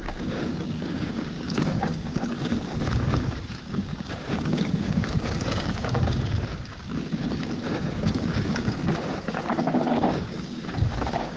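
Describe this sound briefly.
Mountain bike riding fast down a dirt forest singletrack: steady tyre rumble on the trail, with frequent short clatters and knocks from the bike over bumps.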